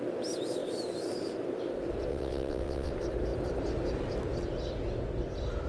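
Steady outdoor background noise with faint high chirps repeating about three times a second, and a low hum that comes in about one and a half seconds in.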